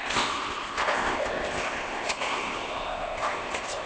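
Badminton racquets striking a shuttlecock in a doubles rally: a few sharp hits about a second apart.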